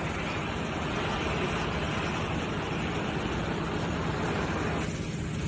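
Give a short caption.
Oxy-fuel cutting torch hissing steadily as its jet cuts through steel angle iron.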